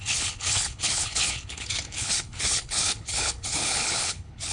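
Aerosol spray paint can spraying in short, quick bursts, about three a second, then two longer sprays near the end.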